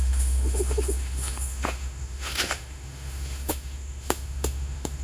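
Footsteps and a few short, sharp taps on dry dirt over a steady low rumble, with a brief faint voice-like sound about half a second in.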